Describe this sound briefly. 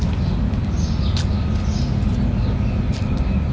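Many short, high-pitched chirps or squeaks, repeated irregularly over a steady low rumble.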